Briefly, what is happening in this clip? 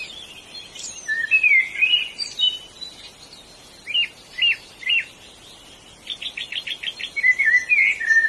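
Brown-hooded kingfisher calling.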